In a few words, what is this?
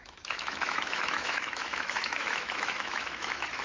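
applause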